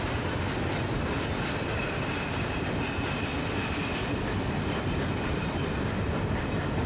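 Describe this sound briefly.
Freight train of tank wagons and box wagons rolling past, wheels clattering over the rail joints.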